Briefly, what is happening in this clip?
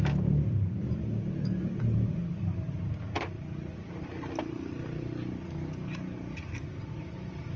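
Scattered light clicks and taps of hands handling the carburetor and its rubber intake boot on a small chainsaw.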